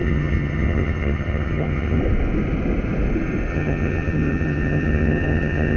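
Steady machinery noise: a continuous low rumble with a constant high whine over it.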